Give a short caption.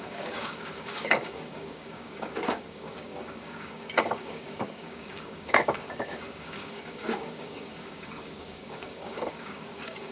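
Irregular metallic clinks and knocks.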